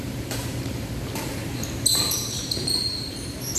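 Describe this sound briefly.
Badminton rally: a few sharp racket hits on the shuttlecock and short, high sneaker squeaks on the court floor, over a steady low hall hum.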